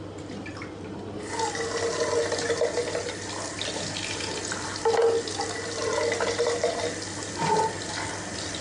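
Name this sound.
faucet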